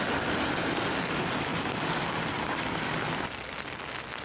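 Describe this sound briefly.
Heavy trucks passing on a rain-soaked road: tyre hiss on wet asphalt over a low engine hum, slowly fading away.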